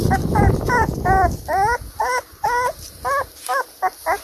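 Four-week-old Labrador puppies whimpering in a quick run of short, high squeaks, about four a second, some rising and some falling in pitch.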